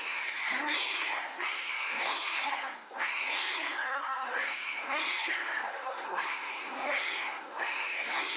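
Two Siamese cats yowling loudly and almost without pause, long meows that arch up and down in pitch and sometimes overlap, about one call a second. This is agitated calling.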